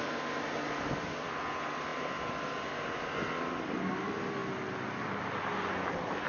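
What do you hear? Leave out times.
Outboard motor of a rigid inflatable boat running at speed with a steady drone.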